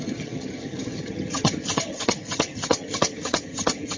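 Chanachur mix shaken hard in a closed plastic cup, the dry pieces rattling against the plastic in a steady beat of about three shakes a second, starting about one and a half seconds in.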